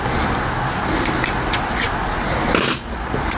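Small metal clicks of a pin-tumbler lock cylinder being handled and reassembled, with one sharp click about two and a half seconds in, over a steady background hum.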